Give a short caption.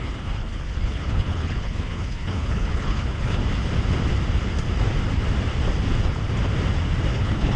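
Wind buffeting the microphone over water rushing and slapping along a Bic Bamba raceboard's hull as it sails fast across choppy water. It is a loud, steady rush that swells and eases in surges.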